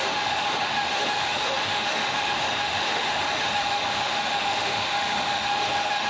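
Electric hand-held drum drain auger running steadily, its motor giving a constant whine as it spins the snake cable into a kitchen sink drain clogged with grease.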